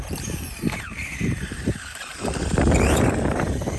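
Electric drive motor of a 1/4-scale SkyRC SR5 RC dirt bike whining, its pitch falling and then rising sharply about three seconds in as it speeds up. Gusty wind on the microphone rumbles underneath and gets louder near the same moment.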